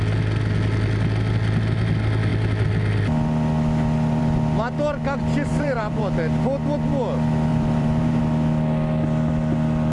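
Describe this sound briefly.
A 15-horsepower outboard motor catches just after being started on choke and runs unevenly at low revs, its pitch wandering up and down.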